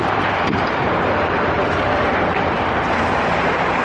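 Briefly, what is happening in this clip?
Steady wind noise on the microphone over a constant rumble of city traffic.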